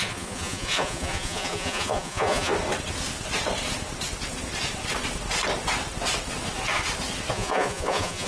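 Scissors snipping through a cardboard egg carton: several separate sharp cuts with small handling noises between them.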